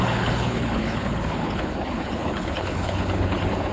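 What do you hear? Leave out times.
Heavy diesel engines of bulldozers and a dump truck at work.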